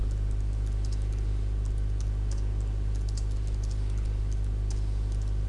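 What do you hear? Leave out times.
Computer keyboard typing: light, scattered keystrokes in short runs, over a steady low hum.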